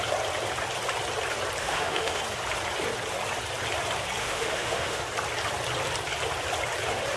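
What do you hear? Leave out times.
Steady, unbroken sound of running water like a stream, serving as the audible bed of a subliminal audio program.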